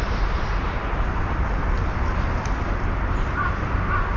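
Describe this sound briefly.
Birds calling outdoors: a short run of lower calls.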